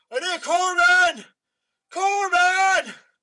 Speech > Solo speech
Soldier Corpsman
Soldier Yelling for a Medic
Battle, Scream, War, Medic, Combat